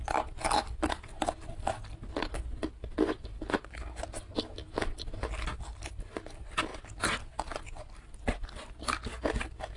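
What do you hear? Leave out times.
Close-miked chewing and crunching of young jengkol beans with rice and sambal: irregular crisp bites and wet mouth sounds throughout.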